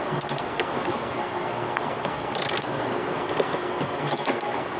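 Small hand ratchet wrench clicking in short bursts as it is swung back between turns, tightening bolts in a truck's engine bay.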